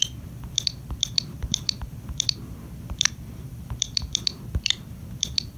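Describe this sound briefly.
A series of sharp, high clicks at irregular intervals.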